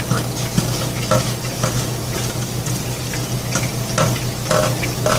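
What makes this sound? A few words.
water drip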